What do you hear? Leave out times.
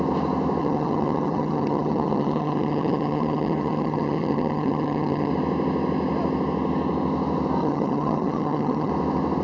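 LARC-LX amphibious cargo vehicle's diesel engines running steadily.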